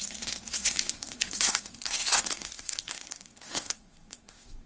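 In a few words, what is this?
card pack wrapper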